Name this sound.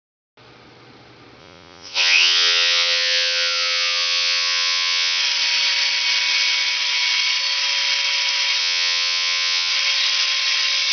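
rotary tool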